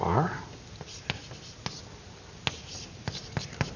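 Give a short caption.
Chalk on a blackboard while an equation is written: a run of short, irregular taps and scrapes as each stroke hits the board.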